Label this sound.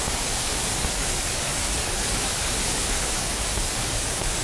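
wood pigeon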